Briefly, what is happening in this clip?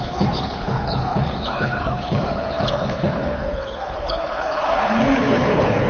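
Basketball dribbled on a hardwood court in a steady rhythm.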